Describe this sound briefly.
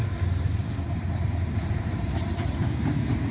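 A GE ES44AC diesel-electric locomotive passing close.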